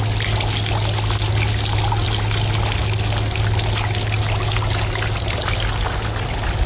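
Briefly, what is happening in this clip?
Steady running, splashing water, as from a small garden fountain, with a low steady hum underneath.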